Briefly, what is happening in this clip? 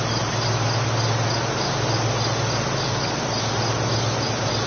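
Steady high-pitched chorus of crickets and other insects singing.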